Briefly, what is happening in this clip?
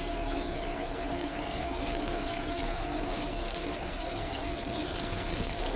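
Laser marking machine running as it engraves a stainless steel plate: a steady hiss with a high whine and a thin steady hum.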